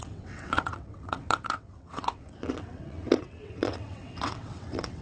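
Ice being bitten and chewed: about ten sharp, irregular crunches as teeth break into a block of ice and grind the cubes in the mouth.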